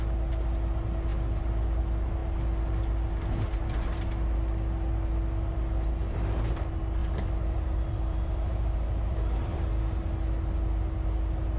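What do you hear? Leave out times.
Volvo B7TL double-decker bus's six-cylinder diesel running loud at a steady cruise, heard from the driver's cab: a heavy low rumble with a constant hum and scattered interior rattles.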